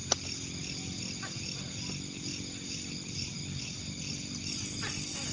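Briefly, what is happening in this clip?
A small campfire of sticks and twigs being tended.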